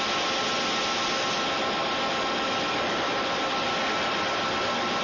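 Gray 550F CNC floor-type horizontal boring mill running steadily as its 5-inch spindle feeds out of the headstock. The sound is a loud, even machine noise carrying a constant whine of several held tones.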